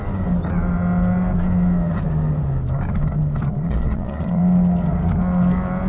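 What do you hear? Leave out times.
Turbocharged 2.2-litre stroker flat-four of a 1999 Subaru Impreza GC8, with equal-length stainless headers and a 76 mm exhaust, heard from inside the cabin while it is driven hard.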